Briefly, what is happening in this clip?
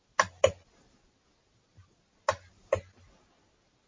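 Computer mouse button clicking.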